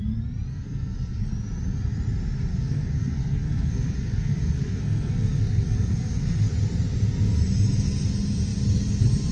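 UH-60M Black Hawk helicopter turbine starting up, heard from inside the cockpit: a whine rising steadily in pitch over a low rumble that slowly grows louder.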